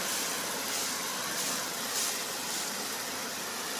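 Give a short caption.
A farm machine's engine running steadily, a constant hum under a dense mechanical hiss and clatter that changes little throughout.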